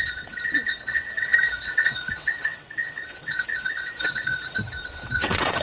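A small metal bell on a hunting dog's collar clinking irregularly as the dog moves through the cover, with a brief burst of rustling about five seconds in.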